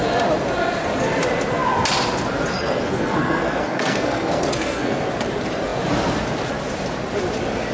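Indistinct chatter of people in a large arena hall, with two sharp knocks, the first about two seconds in and the second about four seconds in.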